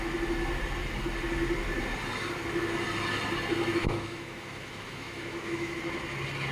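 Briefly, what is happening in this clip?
Toyota sedan's engine running at low speed as the car creeps slowly in a parking bay.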